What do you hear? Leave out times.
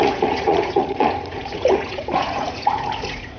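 Kitchen tap running into a stainless steel sink as split lobster halves are rinsed under it, the water splashing irregularly off the shell and hands.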